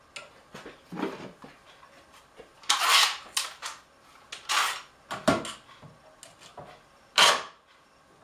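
Tools and clamps being handled at a woodworking bench: a series of short scrapes and clicks, the loudest about three seconds in, about five seconds in and near the end.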